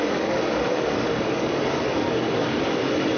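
A pack of dirt late model race cars accelerating away from the start, their V8 engines blending into one steady roar.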